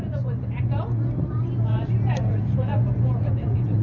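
Steady low drone of a boat's engine, with people talking over it.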